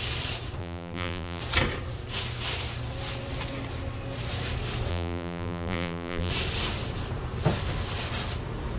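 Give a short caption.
Fruit being set down into a plastic basket: rustling handling noise and a few light knocks against the plastic.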